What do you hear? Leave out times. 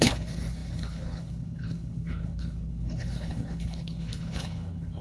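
Close-up handling noise of a suede sneaker being turned and squeezed in the hands: fabric rubbing and crinkling, with a few sharp clicks.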